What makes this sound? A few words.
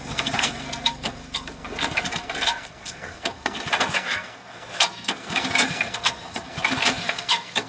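lawn mower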